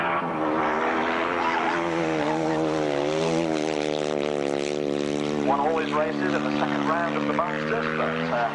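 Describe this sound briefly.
Solo grasstrack motorcycle's single-cylinder engine running flat out on a flying lap.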